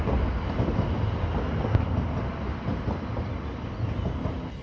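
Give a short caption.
Electric passenger train running along the tracks.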